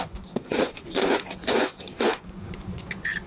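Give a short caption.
Close-miked biting and chewing of candies and jelly sweets: a run of sharp crunches and bites at an uneven pace.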